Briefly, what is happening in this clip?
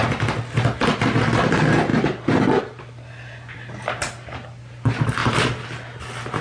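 A large cardboard shipping box being opened and handled: cardboard scraping, rustling and knocking in two busy spells.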